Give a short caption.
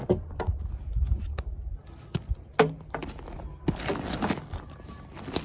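Rustling and handling of a rolled canvas bell tent as it is pulled at and unrolled on wooden boards.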